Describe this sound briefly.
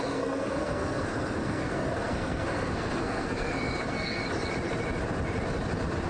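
Go-kart engine heard from the driver's helmet, running hard and rising and falling in pitch as the kart lifts off and accelerates through the corners. Short high tyre squeals come in the turns.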